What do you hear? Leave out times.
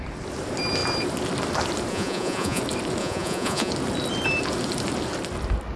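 Food sizzling on a wide steel disc pan over a propane camp burner, with a steady hiss.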